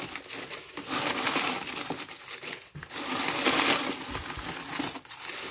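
Crumpled newspaper rustling and crinkling as a hand pulls it out of a plastic dustbin, in several bouts with short pauses.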